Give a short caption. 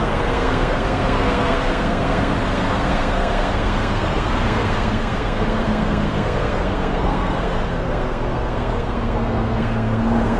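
Race car engine heard from inside the stripped cabin under hard driving.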